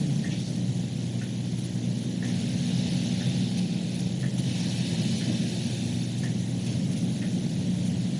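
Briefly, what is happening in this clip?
Meeting-room tone: a steady low hum.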